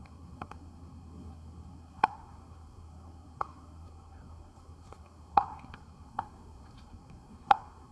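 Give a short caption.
Pickleball rally: sharp, hollow pops of paddles hitting a plastic pickleball and of the ball bouncing on the court, about sixteen in all.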